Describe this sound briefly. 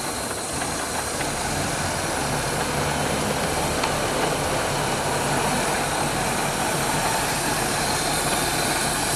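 1973 Rover P6 3500S's 3.5-litre Rover V8 idling steadily.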